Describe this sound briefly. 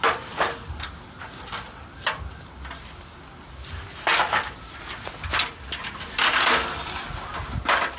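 Rustling of leafy plants with scattered knocks and cracks as a ladder is taken down and laid in the undergrowth.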